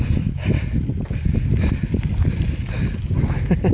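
Wind buffeting the microphone with a constant low rumble, over regular crunching footsteps on a gravel dirt road.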